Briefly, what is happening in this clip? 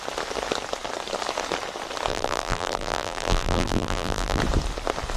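Steady rain falling, with a dense patter of individual drops striking close by.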